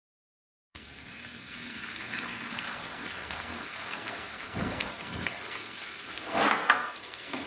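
Raw eggs frying in hot oil in a non-stick frying pan: a steady sizzle starts about half a second in and slowly grows. A couple of soft knocks come about four and a half seconds in, and a louder scrape of a spatula against the pan comes near the end.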